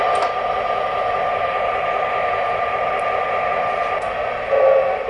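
MTH Railking B&O E-8 model diesel locomotive's onboard sound system playing a steady diesel engine rumble through its small speaker, with two short louder notes near the end.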